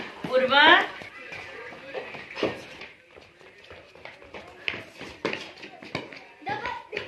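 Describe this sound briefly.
Players' voices shouting.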